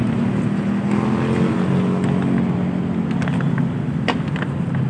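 Street traffic: a motor vehicle's engine running close by, a steady low hum whose pitch eases down about halfway through. A brief sharp click about four seconds in.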